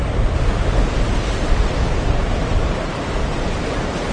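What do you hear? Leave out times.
Surf washing and breaking over jetty rocks, with heavy wind buffeting the microphone.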